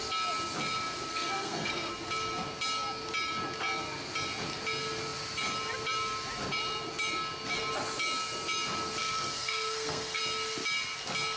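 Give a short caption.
Steam locomotive No. 734 hissing steam continuously as it creeps onto a turntable, a steady loud hiss with several high, unchanging tones running through it.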